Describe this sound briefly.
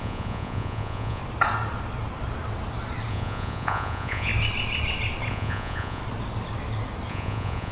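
Wild turkey gobbles.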